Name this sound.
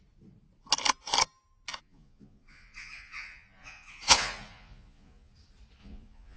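air rifle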